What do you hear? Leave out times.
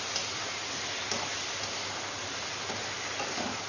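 Fish pieces and tomatoes sizzling in hot oil in an aluminium kadai, a steady hiss, while a metal spatula stirs and scrapes the pan. There are a few light clinks.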